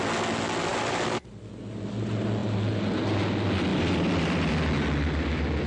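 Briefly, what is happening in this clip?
Propeller-driven C-47 transports' twin radial engines running at full power for takeoff, a dense steady drone.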